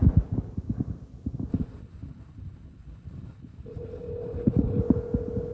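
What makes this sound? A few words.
phone ringback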